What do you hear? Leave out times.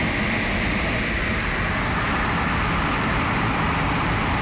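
Steady cabin noise inside a Cessna 152 in a descent: its four-cylinder Lycoming engine and propeller hum under loud wind rush.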